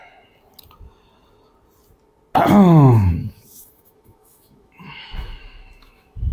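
A man's voice gives one long wordless vocal sound, about a second long and falling steadily in pitch, about two seconds in, between faint clicks of a book being handled. A short breathy sound follows later.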